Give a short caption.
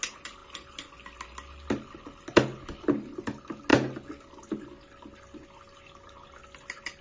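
Plastic toy fruits and vegetables handled and cut apart with a toy knife: bursts of quick plastic clicks and taps. Water runs and trickles in the toy kitchen sink underneath, with a faint steady hum in the later part.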